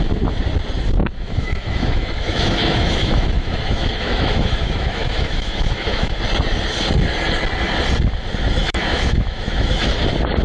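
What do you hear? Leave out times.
Track tamping machine's diesel engine running steadily at a distance, an even drone with an uneven low rumble.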